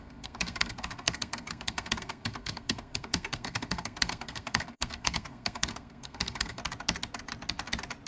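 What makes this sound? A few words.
insects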